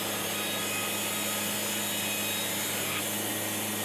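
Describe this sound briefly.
Portable band sawmill cutting through a log: the engine runs steadily under load with the hiss of the blade in the wood.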